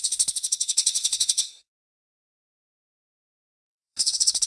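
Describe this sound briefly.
Crested jay (cililin) calling.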